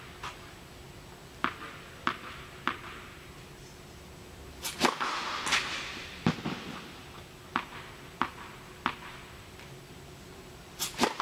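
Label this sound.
tennis ball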